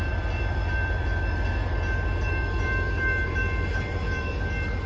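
CSX welded-rail train with a diesel locomotive passing close by: a steady deep rumble, with several thin high-pitched tones held steadily over it.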